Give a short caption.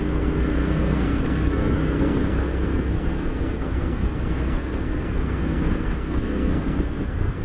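Royal Enfield Interceptor 650's parallel-twin engine running steadily at cruising speed, with wind and road noise over it.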